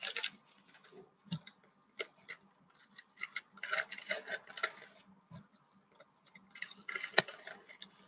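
Scissors snipping through a thin plastic zip-lock bag, heard as irregular bursts of crisp clicking and crackling, with the plastic crinkling as it is handled.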